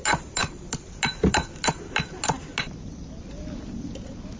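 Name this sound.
mortar and pestle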